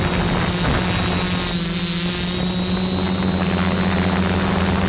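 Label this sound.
drone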